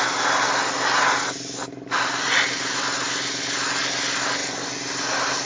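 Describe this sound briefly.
Airbrush spraying grey Stynylrez primer.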